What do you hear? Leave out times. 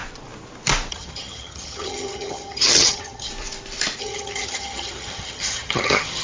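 Trading cards and plastic card holders being handled on a table: a few sharp clicks and taps.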